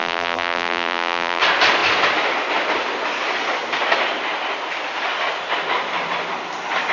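Izukyu 2100 series Resort 21 electric train moving slowly, wheels clicking over rail joints a few times, the running noise gradually fading.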